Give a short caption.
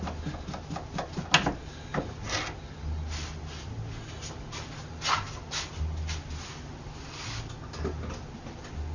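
Metal clinks, clicks and scraping of tools being handled and set up on a lathe's carriage and tool post, with the lathe stopped. Under them a low hum pulses on and off.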